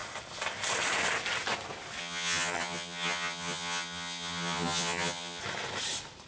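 Thin clear PVC dress rustling and crinkling in a series of short, faint swishes as the wearer moves and turns around.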